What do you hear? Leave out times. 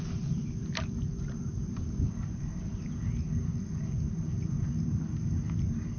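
A fishing rod cast.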